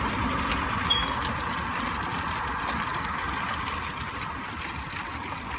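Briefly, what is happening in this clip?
A car driving past on a rain-soaked street.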